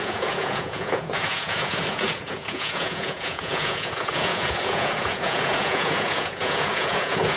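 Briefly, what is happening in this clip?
Clear plastic wrapping crinkling and heavy PVC boat fabric rustling and scraping as a rolled inflatable boat is handled, pulled from its bag and laid down, with irregular crackles and a few soft knocks throughout.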